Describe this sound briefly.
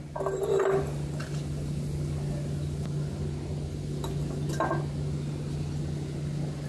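Salted lemon quarters being pushed down into a glass jar by hand.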